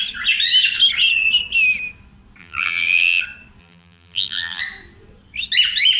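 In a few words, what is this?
cockatiel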